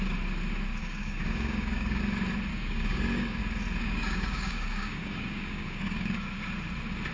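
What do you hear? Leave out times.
Kart engine heard from on board, running steadily at low revs and idling as the kart rolls slowly through the pit area.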